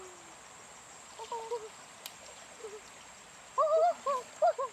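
Shallow stream trickling over rock, with a series of short, pitched calls from an unseen creature: a few faint ones, then a louder run of about five near the end.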